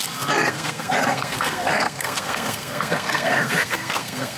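A troop of long-tailed macaques calling: many short squeals and grunts that bend up and down in pitch, with a few sharp clicks among them.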